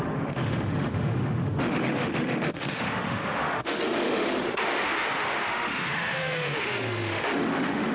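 Tank gunfire and shell explosions going off in quick succession, about a second apart, over the continuous rumble of moving tanks, on an old film soundtrack. A falling whine sounds about two-thirds of the way through.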